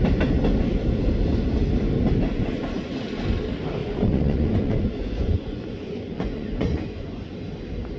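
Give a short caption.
BNSF double-stack intermodal freight train's container well cars rolling past: a steady low rumble with the wheels clicking over rail joints.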